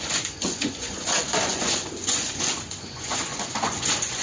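Handling noise from unpacking wooden marking gauges: irregular clicks, light knocks and rustling of the packaging.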